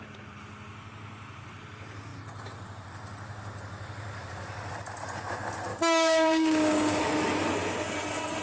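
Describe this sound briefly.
Passenger train passing close by. A low rumble builds as it approaches.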